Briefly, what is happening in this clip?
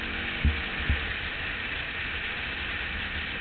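Dirt bike engine running faintly under a steady hiss of wind and road noise.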